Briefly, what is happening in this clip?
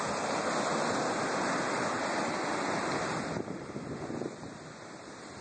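Ocean surf on a sandy beach.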